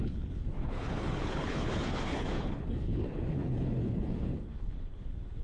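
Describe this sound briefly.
Wind rushing over an action camera's microphone in flight under a tandem paraglider: a loud, low, gusty buffeting that swells and dips.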